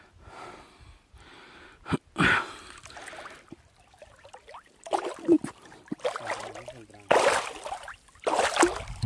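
Water sloshing and splashing in irregular bursts around a person wading through a reservoir, loudest near the end.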